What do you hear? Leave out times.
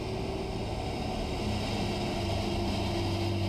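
Heavy diesel Hino coal-hauling dump trucks running along a haul road, their engines holding a steady note.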